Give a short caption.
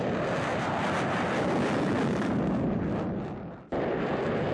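Military fighter jets taking off at full power, including a twin-engine F-15: a loud, steady jet engine roar with wind buffeting the microphone.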